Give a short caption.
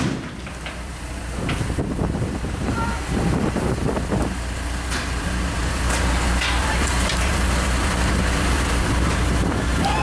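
A string of about ten sharp bangs and cracks, spread unevenly, from a riot-police clash, over a steady low engine hum from a police armoured vehicle running nearby.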